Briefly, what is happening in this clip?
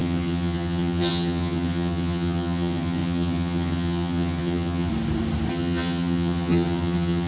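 Golf club striking a ball off a driving-range mat.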